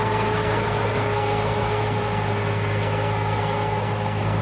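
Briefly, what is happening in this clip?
Tractor engine running steadily under load as it pulls a disk plough through dry soil, with a steady high tone over the engine note.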